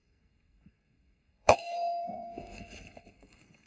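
A single air rifle shot: one sharp crack about halfway through, followed by a ringing tone and scattered small ticks that fade away over about two seconds.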